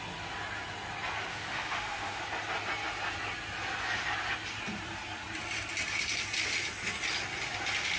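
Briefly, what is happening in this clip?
Self-service K9000 dog-wash machine running: a steady motor hum with a hiss from its hose as it is played over a puppy.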